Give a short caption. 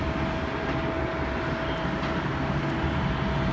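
Jet airliner engines running steadily.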